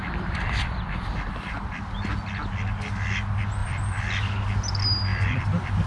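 Ducks quacking on the lake, short repeated calls, over a steady low hum.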